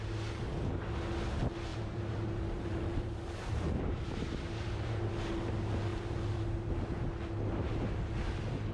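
Twin Vee 310 catamaran under way: its twin outboard engines running at a steady pitch, with wind blowing on the microphone and water washing along the hull.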